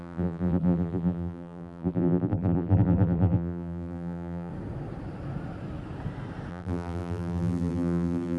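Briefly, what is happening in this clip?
Aerial firework shells bursting a kilometre or two away: several booms come in clusters.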